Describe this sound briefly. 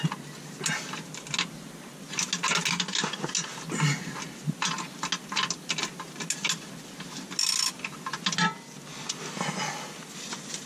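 Hand socket ratchet clicking in short, irregular bursts as 14 mm transmission mount bolts are worked loose.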